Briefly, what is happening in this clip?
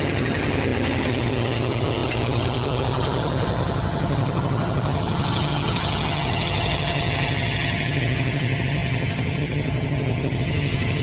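Skaut walk-behind tractor's engine running steadily while pulling a plough through the field.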